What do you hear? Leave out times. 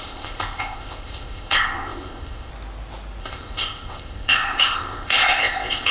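Scattered metallic clinks and taps of a spanner and brass fittings as plugs, a cover and small nuts are fitted and tightened on a copper miniature locomotive boiler, with a few louder ringing clinks.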